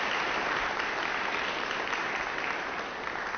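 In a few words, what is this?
audience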